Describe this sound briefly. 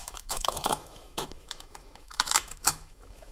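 Irregular clicks and rattles of a water pipe, with a bending spring inside it, being bent and pushed into a plumbing mounting box by hand.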